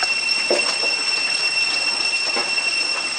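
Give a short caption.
Forest insects droning with a steady high-pitched whine over the hiss of rain, with a few short knocks.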